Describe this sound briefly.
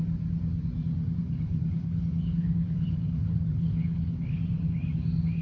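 A steady low machine hum from an unseen motor or engine running, with small birds chirping faintly on and off.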